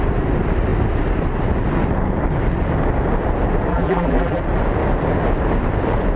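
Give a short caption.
Steady rush of wind over the microphone of a pole-mounted camera in tandem paraglider flight, a constant loud noise with no break.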